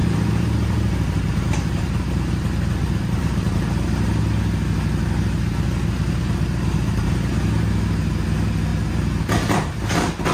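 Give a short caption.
Buell 1125CR's liquid-cooled V-twin engine running steadily.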